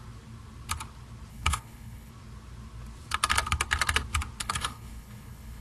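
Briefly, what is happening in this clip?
Typing on a computer keyboard: scattered key clicks in short bursts.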